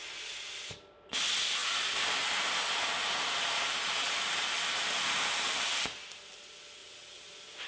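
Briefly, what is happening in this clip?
Plasma cutter's arc cutting steel plate.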